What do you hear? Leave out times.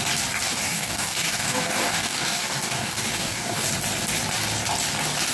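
Oil sizzling steadily in a kadai as ginger paste, cashew paste and whole spices fry in it, with a dense fine crackle.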